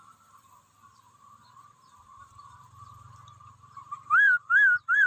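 A person whistling three short notes, each rising then falling, about half a second apart near the end: a whistle the angler uses to call wader fish to the bait.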